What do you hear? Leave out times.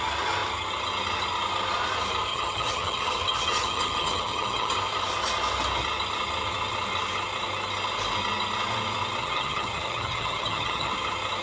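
Scale RC truck's onboard sound module playing a diesel truck engine idling after start-up.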